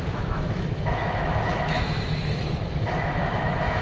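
Low running rumble of the Botchan Ressha, Matsuyama's diesel-powered replica steam tram, on the move. A tone comes and goes about once a second over the rumble.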